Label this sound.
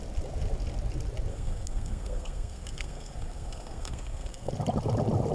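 scuba bubbles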